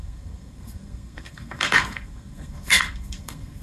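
Plastic flameless ration heater bag crinkling twice as it is handled, the two crackles about a second apart, the second louder, over quiet room tone.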